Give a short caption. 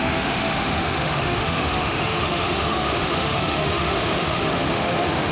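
Steady rush of falling water, an even noise with no break.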